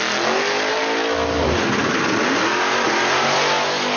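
Drag racing car's engine revving hard, its pitch climbing and then dropping sharply about one and a half seconds in and again around three seconds in.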